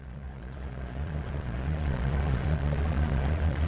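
Boat engine running steadily with a low hum, getting louder throughout.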